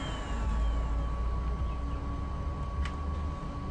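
Steady hum and whine of electric workbench equipment, fan-like, with one light sharp click about three seconds in.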